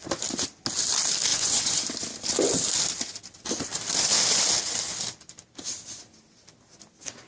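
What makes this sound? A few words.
shrink wrap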